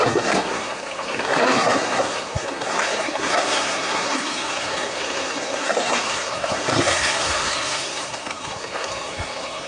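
Creek water trickling, with irregular swishes and rustles as a white moose wades out of the water and pushes through tall grass and brush, and one sharp click about half a second in.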